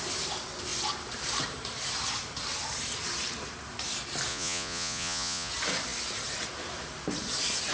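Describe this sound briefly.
A bare hand wiping light oil across a boring mill's slotted metal table, a series of faint, irregular swishing rubs.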